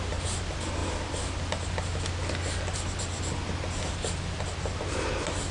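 Pencil drawing on sketchbook paper: a run of faint, irregular scratchy strokes.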